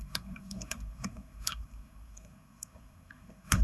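Typing on a computer keyboard: a quick run of key clicks over the first two seconds, then a few sparse ones and a single louder click near the end.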